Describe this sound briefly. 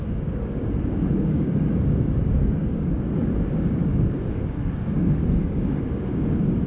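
Steady low rumbling noise of wind buffeting the microphone, over water rushing through a spillway.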